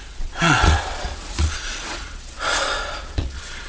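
A man panting hard right after a minute of push-ups: two deep, gasping breaths about two seconds apart.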